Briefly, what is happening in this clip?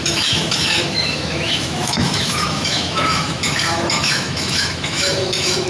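A knife cutting and scraping at a whole fish's head and gills while it is cleaned, a dense run of small scratches and clicks with an occasional clink of metal.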